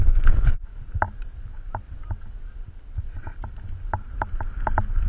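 Skis running through deep powder snow, heard close up with wind buffeting the microphone, heavy for the first second and then dropping away suddenly. After that a quieter swish with scattered light clicks, growing louder again near the end.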